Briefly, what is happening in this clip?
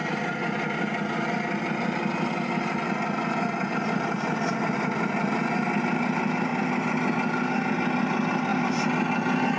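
Steady truck-engine idling sound from a large RC airport crash tender model.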